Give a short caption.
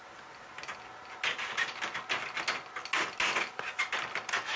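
Stiff galvanized half-inch hardware cloth being unrolled and flattened on a workbench: the wire mesh rattles and scrapes, with irregular knocks.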